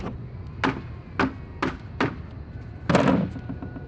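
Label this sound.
motor hum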